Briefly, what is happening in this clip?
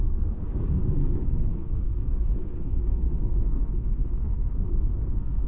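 A car driving along a road: a steady low rumble of tyres, engine and wind.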